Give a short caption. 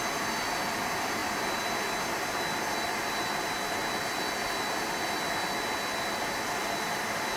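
Boeing 747-400 freighter's four turbofan engines running at low power as it taxis past, close by. A steady rushing hiss with a high, steady whine on top.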